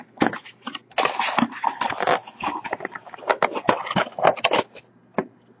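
Cardboard box and paper sleeve rustling and scraping as an encased autographed trading card is slid out, with several sharp clicks and taps of its hard plastic case. The handling stops about four and a half seconds in, followed by one last click.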